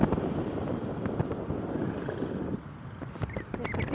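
Road traffic passing, with wind buffeting the microphone and a few short knocks.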